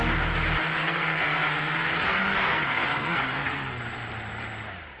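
Quadcopter electric motors and propellers running loud and close to the onboard microphone, a dense buzz with a thin high whine. The sound dies away over the last couple of seconds as the drone settles into the grass, and the high whine cuts off near the end.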